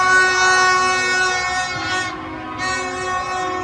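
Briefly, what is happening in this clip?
Several horns held in long, overlapping blasts over a cheering, shouting crowd.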